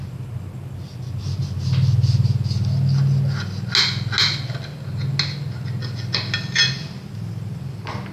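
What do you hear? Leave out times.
Serrated knife cutting through a baked sponge cake on a ceramic plate.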